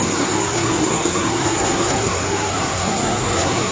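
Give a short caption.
Crickets chirping steadily, with a steady low hum underneath.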